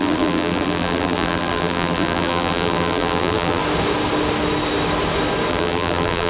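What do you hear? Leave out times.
Masterwood Atlas 5XL five-axis CNC machining centre and its dust extraction running.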